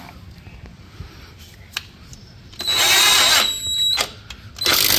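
Power tool run in two short bursts, about three seconds in and again a second or so later, the second much louder, with a few light clicks of handling before them.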